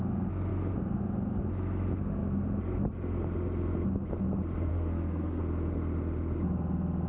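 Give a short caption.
Motorcycle engine running steadily while riding at road speed, its low note wavering a little several times as the throttle changes.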